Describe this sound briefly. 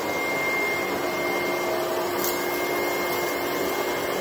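A Dyson ball upright vacuum cleaner running on a carpet, picking up spilled powder.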